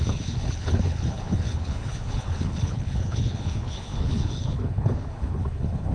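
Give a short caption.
Strong wind buffeting the microphone over a choppy sea, a heavy steady rumble.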